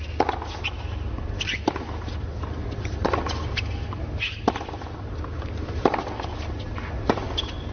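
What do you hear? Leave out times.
Tennis balls struck by rackets and bouncing on a hard court.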